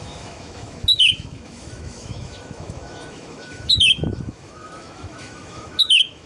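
Red-whiskered bulbul calling three times, about two and a half seconds apart. Each call is a short, sharp, falling whistle.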